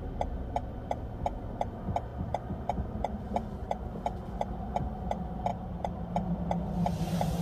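Car's turn signal clicking steadily, about four clicks a second, over a low engine hum while the car idles at a red light; a soft hiss builds near the end.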